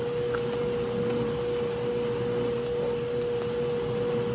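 A steady, single-pitched hum with a few faint clicks.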